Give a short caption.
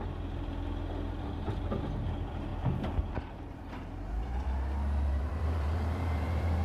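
Diesel garbage truck with an automated side-loader arm idling.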